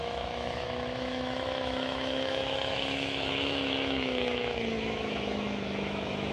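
Diesel pickup truck engine at full throttle, pulling a weight-transfer sled and running steady and hard. Its pitch rises slightly, then sags to a lower, steady note about two-thirds through as the sled's load builds.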